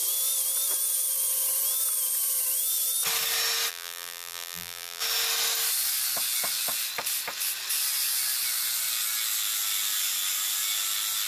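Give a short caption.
Electric angle grinder with an abrasive disc grinding down a boat propeller blade: a steady motor whine, with the disc rasping against the metal in short, evenly repeated passes later on. The grinder is taking metal off the heaviest blade to balance the three-blade propeller.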